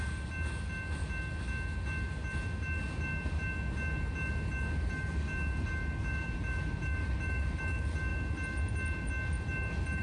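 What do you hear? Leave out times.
Freight train cars rolling past.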